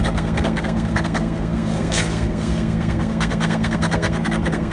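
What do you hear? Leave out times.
A coin scratching the coating off a paper lottery scratch-off ticket in quick, short strokes.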